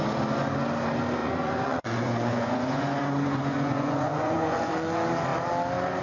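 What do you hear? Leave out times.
Several unlimited banger-racing cars' engines running and revving hard together on a wet oval track, their pitch rising and falling as they accelerate and pass.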